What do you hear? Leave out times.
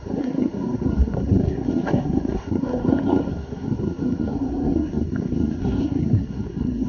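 Young black kitten purring softly and steadily while being stroked.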